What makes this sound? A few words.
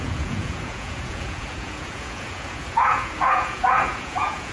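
dog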